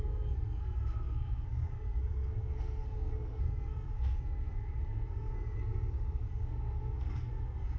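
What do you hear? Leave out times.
Uijeongbu light rail train, a rubber-tyred VAL car, running between stations: a steady low rumble under the whine of its drive in several tones.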